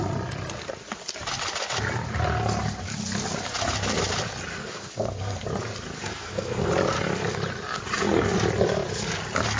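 Lions growling over a zebra kill as they feed, a rough, low growl that swells and eases again and again.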